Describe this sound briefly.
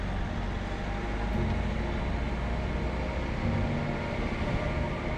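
Wind buffeting the microphone and road and engine noise from a Mercedes van driving along, picked up from a camera held outside the driver's window; a steady, loud rush.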